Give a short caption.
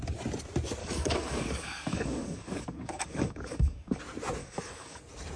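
Handling noises in a car's rear seating area: irregular rustling, bumps and clicks as a floor mat is worked into place.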